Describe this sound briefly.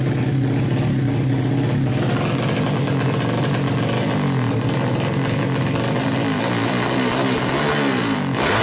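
Yamaha Jupiter Z single-cylinder four-stroke engine, bored up to 200cc, idling loud and steady.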